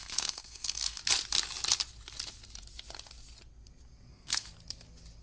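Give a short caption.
Baseball card pack wrapper being torn open and crinkled in the hands.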